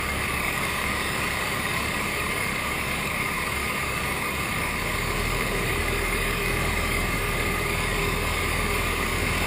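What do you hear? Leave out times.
SD-1 Minisport light aircraft's engine and propeller droning steadily.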